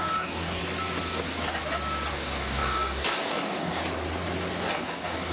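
Diesel engine of a MAZ dump truck running steadily as the tipper body is raised. A warning beeper beeps four times, about once a second, then stops, and a single sharp click comes just before three seconds in.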